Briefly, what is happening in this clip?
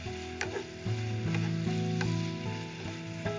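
Noodles and sauce sizzling in a hot nonstick frying pan while being stirred and tossed with a wooden spatula. Irregular short clicks and scrapes of the spatula against the pan run through the sizzle.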